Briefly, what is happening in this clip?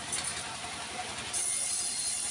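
Sawmill band saw running steadily with a constant whine as a log is fed through the blade to cut planks.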